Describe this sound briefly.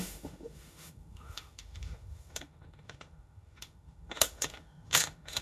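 Sharp clicks and clacks from handling a Remington 700 bolt-action rifle as it is readied to fire.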